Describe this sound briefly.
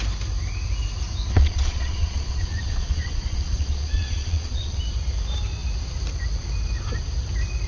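Forest ambience: a steady, high-pitched insect drone over a constant low rumble, broken by a few sharp rustles or knocks.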